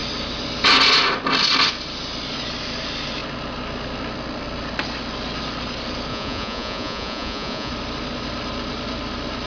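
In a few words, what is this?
glass lathe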